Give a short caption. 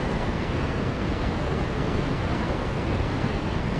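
Steady, loud rush of Vernal Fall, a big waterfall in full flow, heard close to where the water pours over the brink.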